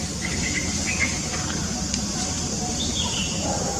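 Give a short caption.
Outdoor ambience.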